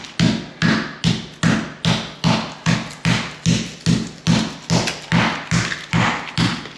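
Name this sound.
meat hammer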